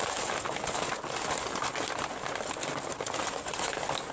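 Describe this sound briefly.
Crumpled newspaper packing rustling and crinkling as it is handled in a cardboard shipping box, with many small crackles.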